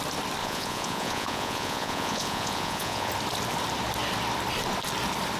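A sulcata tortoise chewing a mouthful of strawberry: a few faint, sharp wet clicks over a steady, even hiss of background noise.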